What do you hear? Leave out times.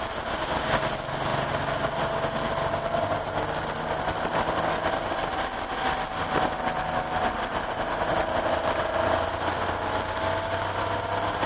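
1988 Porsche 911's air-cooled flat-six heard from inside the cabin on track.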